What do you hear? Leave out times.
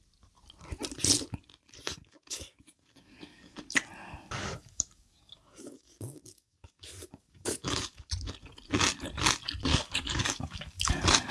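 Close-miked eating: wet chewing and crunching, with slurps of broth from a wooden spoon, in irregular bursts throughout.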